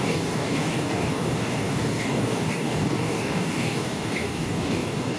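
Passenger train carriage running along the track: a steady, loud rumble of wheels on the rails, with faint high squeaks recurring through it.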